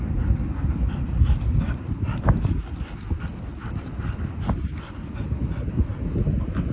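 A dog panting, over wind rumbling on the microphone.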